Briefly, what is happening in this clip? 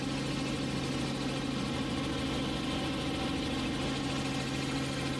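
Helicopter in flight heard from inside the cabin: a steady drone of engine and rotors, with a strong low hum and a stack of steady higher tones.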